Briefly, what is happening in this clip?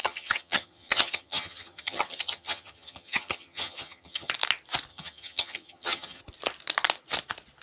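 Hardened plaster shell over soft clay cracking and crunching as it is squeezed by hand.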